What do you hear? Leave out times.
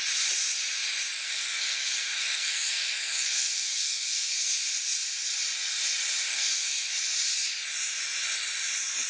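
MAP gas and oxygen torch flame giving a steady high hiss as it heats a crucible of scrap sterling silver to melting.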